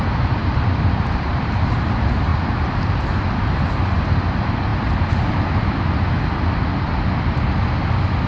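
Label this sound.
ambient noise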